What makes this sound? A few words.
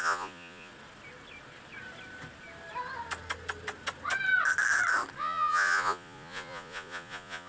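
bird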